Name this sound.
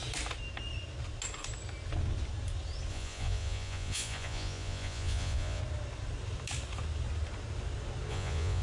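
clicks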